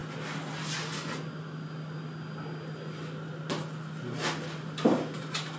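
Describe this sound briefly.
Unboxing handling noise: cardboard box and foam packing rustling and scraping, with irregular knocks as the packed printer and foam blocks are lifted out and set down on the table. A steady low hum runs underneath.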